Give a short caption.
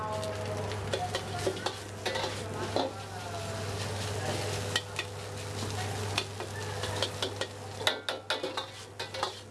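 Rice being stir-fried in a wok: a steady sizzle.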